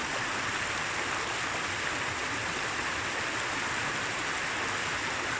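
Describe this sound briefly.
Shallow mountain river, the upper Noguera Pallaresa, running over a bed of stones: a steady, even rush of water, bright and hissy with little low rumble.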